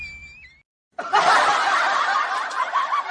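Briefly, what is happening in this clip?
A person laughing.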